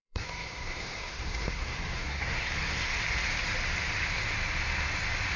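Milk poured from a container onto a pan of grated carrots, a steady splashing trickle. It starts suddenly, loudest at first, then settles.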